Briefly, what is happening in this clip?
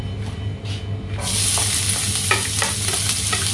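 Diced onion hitting hot olive oil in a nonstick frying pan.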